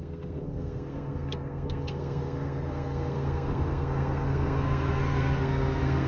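A motorboat's engine running with a steady hum that slowly grows louder. A few faint clicks come about one and a half seconds in.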